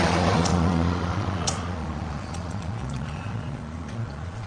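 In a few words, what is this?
pipe clamp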